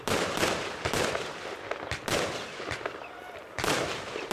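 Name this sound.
firework cake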